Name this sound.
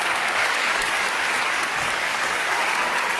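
applause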